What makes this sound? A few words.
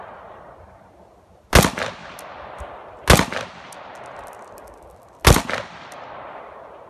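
rifle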